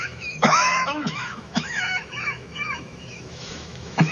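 A person's wordless vocal sounds, rising and falling in pitch for a couple of seconds, with a few short clicks or knocks.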